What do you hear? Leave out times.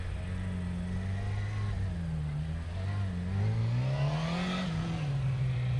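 Suzuki GSX-R600 inline-four engine revving up and down over and over as the bike is ridden through a cone course. Short bursts of throttle rise in pitch, with several big climbs, and between them come quicker small throttle pulses.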